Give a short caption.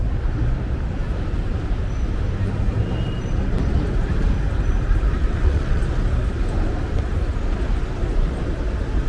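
Street ambience of steady traffic, cars driving past on a cobbled street, with indistinct voices of passers-by.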